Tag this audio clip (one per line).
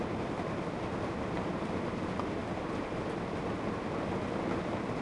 1979
trailer
airstream
ambient
aluminum
nature
thunder
thunder-storm
lightning
thunderstorm
storm
rain
spring
vintage
field-recording
weather
rainstorm